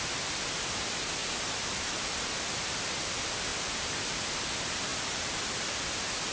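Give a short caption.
Steady hiss of static (white noise) on the broadcast feed, which stands in for the courtroom audio while the court is muted. It holds at one even level with no other sound in it.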